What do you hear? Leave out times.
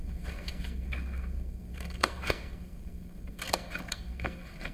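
Scissors snipping cardstock: short, sharp cuts at irregular intervals, over a faint steady hum.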